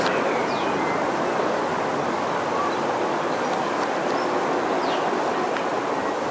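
Steady outdoor background noise of a city roadside, with a few short, falling bird chirps.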